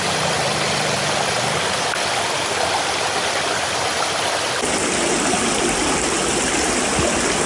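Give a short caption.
Shallow stream running steadily over rocks.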